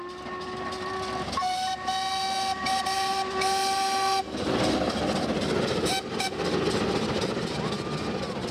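A steam whistle blows twice: a shorter blast, then a longer one of about two and a half seconds. The steady rumble and exhaust of a passing steam train follows.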